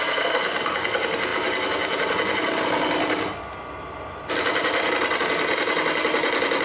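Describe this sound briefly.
Wood lathe spinning an epoxy-resin-and-hardwood bowl blank at about 900 rpm while a negative rake carbide scraper cuts its face, a continuous rough cutting noise over the lathe's running hum.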